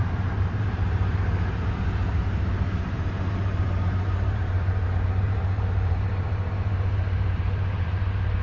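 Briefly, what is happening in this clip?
The supercharged V8 of a 2002 Ford F-150 Harley-Davidson Edition idling steadily.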